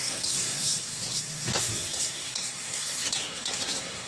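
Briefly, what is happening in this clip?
Metal ladle scraping and knocking against a steel wok as boiled rice with egg and vegetables is stir-fried, with frequent sharp clanks of ladle on pan over a steady sizzle from the hot oil.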